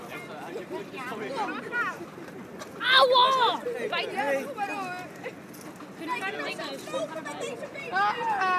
Amsterdam, Nederlands - Horses on the central square of Amsterdam
On the central square of Amsterdam, Horses and carriage, tourists shouting and joking.
Amsterdam, Netherlands